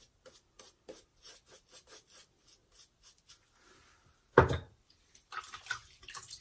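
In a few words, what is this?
shaving brush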